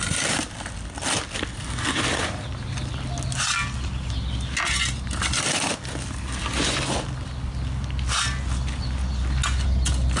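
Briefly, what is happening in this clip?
Steel shovel digging into hard-packed, rocky soil: repeated irregular strikes as the blade is driven in, crunching and scraping against stones as soil and rocks are levered out. A low steady hum sits underneath for much of it.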